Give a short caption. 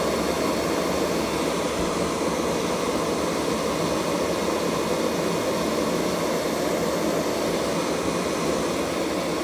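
Kirby Sentria 2 upright vacuum cleaner running steadily with its nozzle on carpet, an even motor-and-fan noise that holds the same level throughout.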